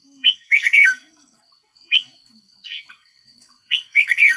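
Red-whiskered bulbul singing: a quick phrase of several notes about half a second in, a single note in the middle, and another quick multi-note phrase near the end.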